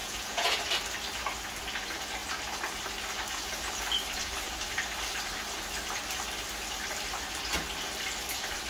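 Banga mary fish pieces frying in hot oil in a pan: a steady sizzle with scattered small crackles, and a couple of sharper clicks about half a second in as more fish is laid in.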